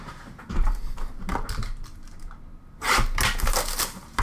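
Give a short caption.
Packaging crinkling and tearing in irregular bursts as a sealed trading card box is handled and opened.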